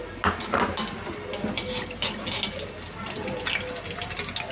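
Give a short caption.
Cumin seeds sizzling and crackling in hot oil in a metal kadhai as they temper, a faint hiss with scattered sharp pops, and a metal spoon stirring in the pan.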